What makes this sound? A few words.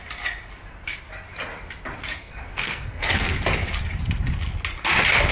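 plaster scraping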